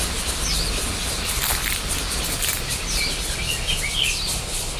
楊梅市富岡里, Taoyuan County - Abandoned factory
in theAbandoned factory, Birdsong sound, Cicadas sound, Traffic Sound, Far from the Trains traveling through
Taoyuan County, Taiwan